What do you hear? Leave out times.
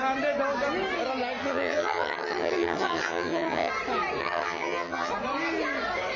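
Several people talking loudly at once, their voices overlapping in a tense argument.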